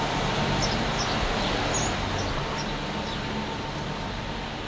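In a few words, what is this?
ambient noise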